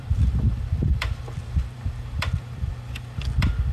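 PEL 609 electric fence charger clicking with each output pulse, four sharp clicks about 1.2 seconds apart. The steady pulsing shows the repaired unit firing again instead of staying on solid.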